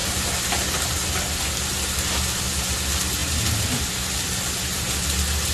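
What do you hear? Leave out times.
Thin flattened ground-beef patty sizzling steadily in a cast iron griddle pan, with a low steady hum underneath.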